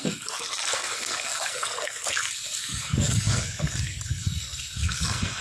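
Shallow seawater splashing and trickling around a mesh scoop net held in it. From about two and a half seconds in, an irregular low rumble rises and becomes the loudest sound.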